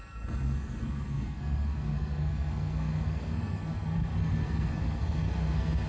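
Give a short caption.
A BR 642 Desiro Classic diesel multiple unit passing, its diesel engines giving a low, steady drone.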